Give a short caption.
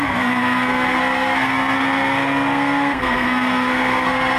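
Honda S2000 race car's engine heard from inside the cabin on a fast lap.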